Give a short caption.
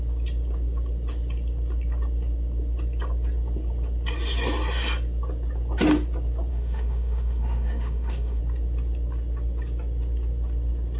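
A person eating spicy chewy noodles and rice cakes.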